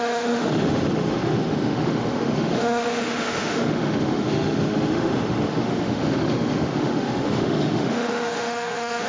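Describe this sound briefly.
Motor-driven Sand-O-Flex flap sanding wheel spinning with a steady whine.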